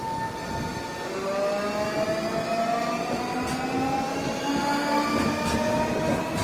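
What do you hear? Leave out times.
Electric commuter train pulling away: the inverter and traction-motor whine rises steadily in pitch in several tones and grows louder as the train gathers speed.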